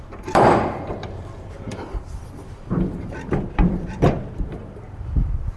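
A jack being worked to raise a truck cab on a wooden block: a sharp clank about half a second in, then a few lighter clunks and knocks.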